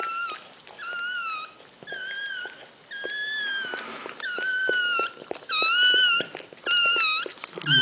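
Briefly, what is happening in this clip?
Newborn Miniature Pinscher puppy crying.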